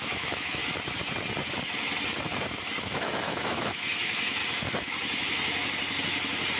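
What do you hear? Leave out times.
Band sawmill running and ripping through an acacia log: a steady machine drone under the hiss of the blade cutting wood, which eases and picks up again several times as the log is fed through and turned.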